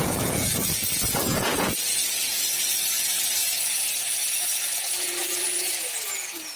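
Angle grinder with its disc biting into a metal tube for about two seconds near the start, then spinning free with a steady high whine. Near the end it is switched off and winds down, its pitch falling.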